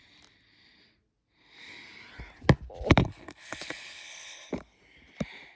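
Handling noise of a phone camera: several sharp knocks and taps, from about two and a half seconds in, over a soft breathy hiss.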